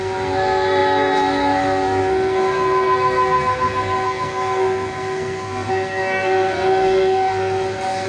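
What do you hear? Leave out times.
Recorded backing track for a mime act, played over loudspeakers.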